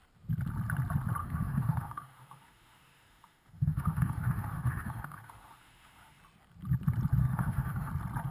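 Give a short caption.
A scuba diver's exhaled breath bubbling out of the regulator underwater.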